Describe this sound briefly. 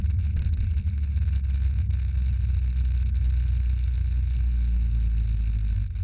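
Moped engine running under way, with a heavy low rumble of engine and road noise. Its note swells and eases a few times as the throttle is opened and closed.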